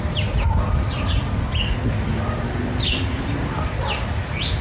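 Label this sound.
puppy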